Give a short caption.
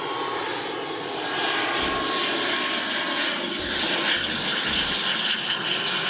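An ATR 72-600 turboprop airliner on approach passes low and close.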